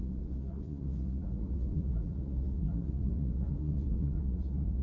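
Ride noise inside a two-seat IMES cabin of the 1972 Trojer fixed-grip gondola travelling along the line: a steady low rumble with a constant low hum.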